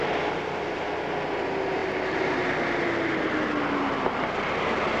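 Open-top Jeep driving up a dirt track, its engine running steadily with a tone that slowly drops in pitch.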